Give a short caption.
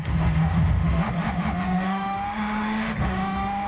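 A 250 cc two-stroke twin-cylinder PVP superkart engine at full throttle, its pitch climbing again and again through a string of quick gear changes.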